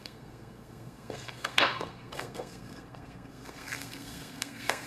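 Rustling and crinkling of a monitor's protective wrap being pulled off the screen, with a few light clicks and knocks of handling near the end.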